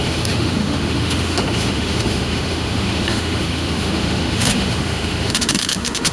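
Steady low background rumble, with a few small clicks and, near the end, a quick run of ticks as hands twist a thin wire around nails in a wooden plank.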